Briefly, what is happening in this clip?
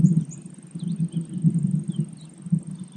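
Outdoor insect drone, a steady high thin tone, with birds chirping.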